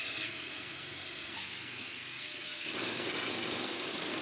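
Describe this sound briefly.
Handheld angle grinder with a cut-off disc running and cutting steel bar, a steady high-pitched whine.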